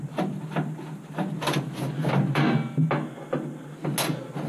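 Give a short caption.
Phillips screwdriver working screws out of a gas oven's sheet-metal floor panel: scattered clicks and clinks of metal, with a few sharper knocks, irregularly spaced.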